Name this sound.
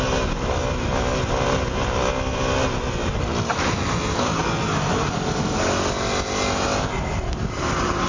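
motorcycle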